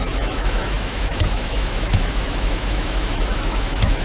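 A few faint computer mouse clicks, spaced a second or more apart, over quiet room noise.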